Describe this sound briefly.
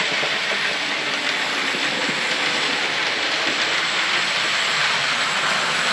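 Hornby 00 gauge LNER Class P2 model locomotive and four coaches running along the track.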